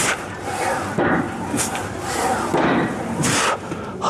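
Plate-loaded leg press being worked through repetitions: short sharp knocks and hissing breaths, about one a second, at an uneven pace.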